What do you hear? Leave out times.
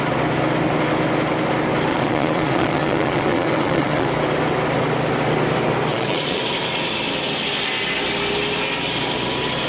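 Tractor-PTO-driven sawmill running: the tractor engine and saw drive hum steadily.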